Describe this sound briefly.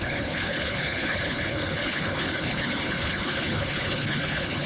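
Jet engines of a four-engined Airbus A340 running at low power as it taxis, a steady rush with a faint high whine.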